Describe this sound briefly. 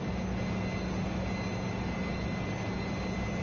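Handheld power grinder running steadily against the head of a ship's main-engine exhaust valve, cleaning it.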